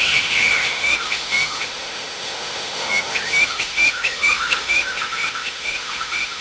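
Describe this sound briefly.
Birds chirping: a run of short, high, repeated chirps, pausing and resuming, over a steady hiss.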